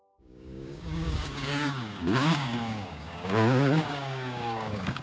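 Dirt bike engine revving hard on a steep hill climb, starting about half a second in and surging twice in pitch. After the second surge the revs fall away as the bike loops out and the rider is thrown off.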